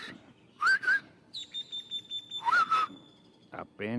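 Birds chirping: several loud, short calls that rise and fall in pitch, one at the start, a quick pair about a second in and another near three seconds, with a thin, high, steady trill running through the middle.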